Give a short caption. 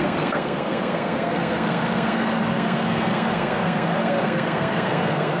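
Claas tractors' diesel engines running under load as they push chopped maize over a silage clamp.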